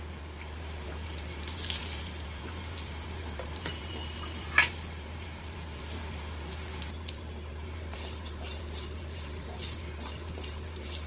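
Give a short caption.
Whole spices (cumin, chana dal, peppercorns, dried red chilli, coriander seeds) frying in a little oil in a steel kadai, a steady light sizzle over a low hum.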